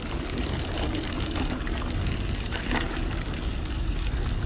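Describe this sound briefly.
Mountain bike on the move: a steady rumble of wind on the microphone mixed with rolling tyre noise on a dirt trail.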